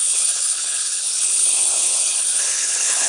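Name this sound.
angle grinder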